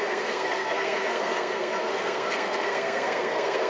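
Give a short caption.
Electric street tram in motion, heard from inside the car: a steady running noise of the wheels on the rails.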